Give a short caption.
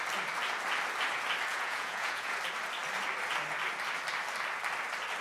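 Audience applause: many people clapping together, breaking out at once and keeping up steadily.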